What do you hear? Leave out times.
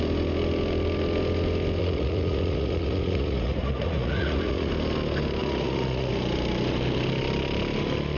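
Racing kart engine heard from on board the kart at race pace, running continuously at high revs. Its pitch rises and falls gradually as the kart speeds up along the straights and slows for corners.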